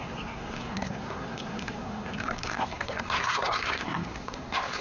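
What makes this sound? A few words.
water splashing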